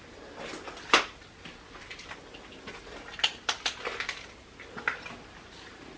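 Footsteps on a debris-strewn tile floor: scattered faint crunches and clicks, with one sharp one about a second in and a quick run of them around three and a half to four and a half seconds in.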